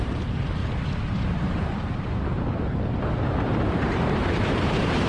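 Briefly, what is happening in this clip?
Wind buffeting a camera mounted outside a Volkswagen Golf R during an autocross run, over the noise of the car's engine and tyres.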